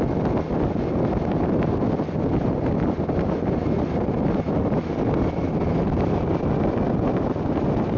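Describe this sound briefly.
Steady wind rushing and buffeting over the microphone of a motorcycle at road speed, blended with the ride's road and engine noise.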